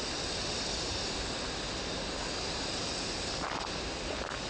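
Steady outdoor background noise, an even hiss, with a few brief sharp clicks or chirps about three and a half seconds in and again near the end.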